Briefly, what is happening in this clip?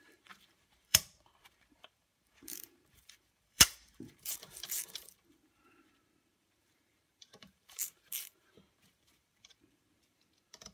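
Hand tools working on a Bosch alternator's housing screws: sharp metallic clicks and knocks with short bursts of scraping and rattling, separated by quiet pauses.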